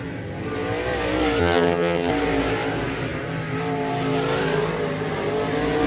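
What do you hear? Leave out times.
Several dirt-track modified race cars' V8 engines running hard around the oval, the pitch rising and falling as they get on and off the throttle through the turn and come past close by. Several engines are heard at once.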